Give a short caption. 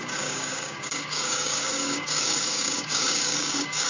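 A turning tool shaving the surface of a large wooden cylinder spinning on a homemade lathe, a steady scraping hiss with many brief breaks as the tool lifts off the wood. The lathe's electric motor hums steadily underneath.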